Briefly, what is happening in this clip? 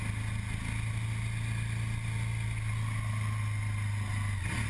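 Motorcycle engine running steadily under way.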